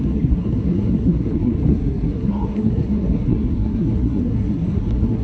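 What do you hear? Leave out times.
Steady cabin drone of a jet airliner descending on approach, heard inside the cabin: a low rumble of engines and airflow with a faint steady hum.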